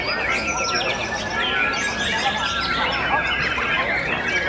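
Several white-rumped shamas singing at once, a dense overlapping mix of clear whistles, rapid trills and chirps.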